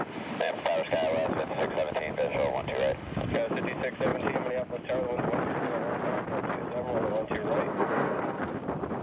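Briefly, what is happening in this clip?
Wind buffeting the microphone over the steady low running of a taxiing Airbus A350-900's Rolls-Royce Trent XWB engines, with indistinct voices at times.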